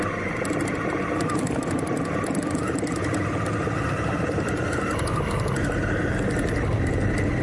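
Honda Africa Twin parallel-twin motorcycle engine running steadily while riding a dirt trail, getting a little louder near the end.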